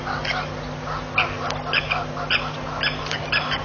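Birds calling at a waterhole: short, repeated calls, a few every second and irregularly spaced, over a steady low electrical hum.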